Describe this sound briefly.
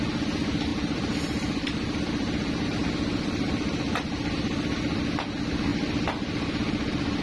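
Sawmill band saw machinery running idle with a steady hum.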